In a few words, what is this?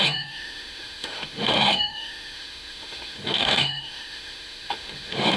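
axe sharpening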